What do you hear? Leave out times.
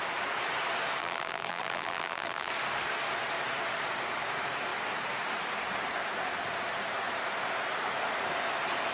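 O scale model freight train running on its track: a steady rolling hiss of wheels on rails, with a thin steady motor whine under it.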